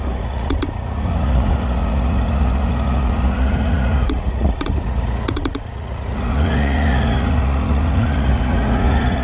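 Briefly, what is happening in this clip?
Triumph motorcycle engine ridden slowly in a low gear, its pitch rising and falling again and again as the throttle is opened and closed, with scattered sharp clicks.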